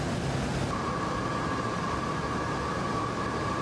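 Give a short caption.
Loud, steady cabin noise inside a C-17 transport jet, a deep rumble under a constant rush. It changes abruptly several times as the shots change.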